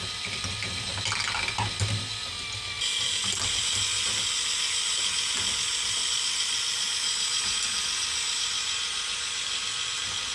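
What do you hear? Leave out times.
K'nex ball machine running: its lifts clatter and ratchet steadily while plastic balls roll and click along the tracks.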